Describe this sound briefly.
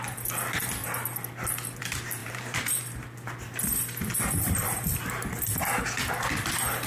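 Two large dogs play-fighting on a hardwood floor: claws clicking and scrabbling on the wood.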